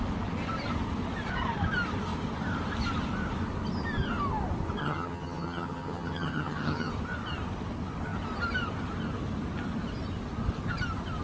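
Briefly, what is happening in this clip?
Birds calling over the water.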